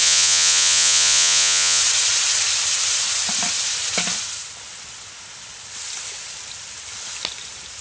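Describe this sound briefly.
Floured beef chunks sizzling quietly in a hot Lodge cast iron Dutch oven.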